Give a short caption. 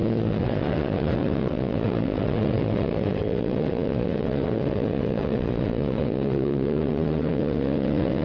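Yamaha YZF-R1's inline-four engine heard onboard while riding, under heavy wind rush on the microphone. Its pitch climbs under throttle several times and falls back.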